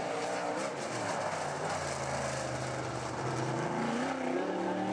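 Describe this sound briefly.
Dirt-track modified race car running hard on a solo qualifying lap.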